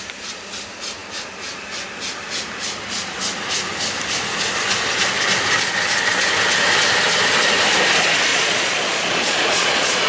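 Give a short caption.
Steam locomotive working hard under load.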